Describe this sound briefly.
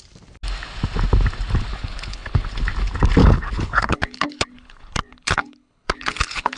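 Mountain bike riding and crashing on a dirt trail: tyre and wind rush, the bike rattling over rough ground.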